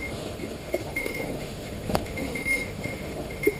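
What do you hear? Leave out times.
Small bell on a hunting dog's collar tinkling faintly and irregularly as the dog moves through cover, with a few sharp clicks.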